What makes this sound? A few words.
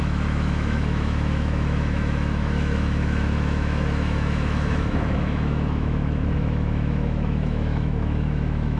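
tractor engine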